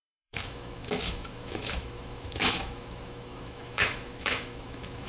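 Chef's knife chopping bell peppers on a plastic cutting board: about nine sharp, uneven knocks of the blade hitting the board, starting after half a second of dead silence, the loudest near the middle.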